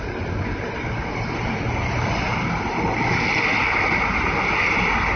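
Street traffic noise: a steady rush that swells and eases again in the middle as a vehicle goes by.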